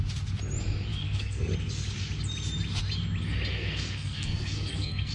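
Birds chirping: short high calls and whistled glides scattered throughout, over a steady low hum.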